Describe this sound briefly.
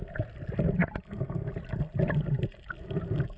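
Water noise on a diver's camera.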